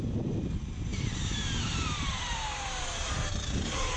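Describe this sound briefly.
An Arrma Limitless RC car's TP Power 4070 brushless motor and drivetrain whining.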